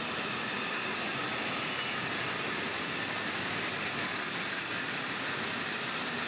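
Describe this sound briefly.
Empty Union Pacific hopper cars rolling past: the loud, steady noise of steel wheels on rail, holding even throughout.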